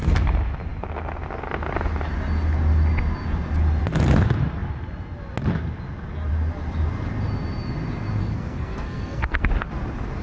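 Fireworks display: aerial shells bursting with deep booms and sharp cracks over a low rumble, the loudest burst about four seconds in, with a quick cluster of reports near the end.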